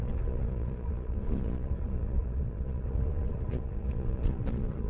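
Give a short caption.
Bicycle being ridden along a path: a steady rolling rumble from the tyres, with constant rattling and ticking from the bike and a faint steady whine.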